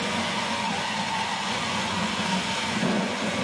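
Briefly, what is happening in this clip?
Cordless drill driving a 4.5-inch hole saw through the sheet-steel rear body tub of a Jeep Wrangler TJ: a steady grinding cut that starts abruptly and holds an even level.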